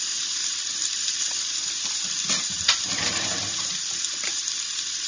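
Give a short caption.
Peas and diced carrots sizzling in oil and liquid in a nonstick frying pan.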